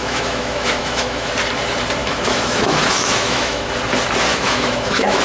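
Handling sounds of a Fisher-Price Sit-Me-Up floor seat being put together: its fabric cover rustling and its plastic frame knocking softly, with a light knock about two and a half seconds in.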